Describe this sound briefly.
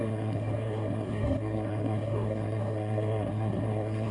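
Case IH 5230 tractor's six-cylinder diesel engine running steadily under load, with an unchanging low hum, as it pulls a field cultivator through the soil.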